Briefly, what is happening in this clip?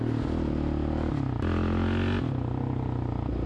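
Yamaha Raptor 700R ATV's single-cylinder four-stroke engine running.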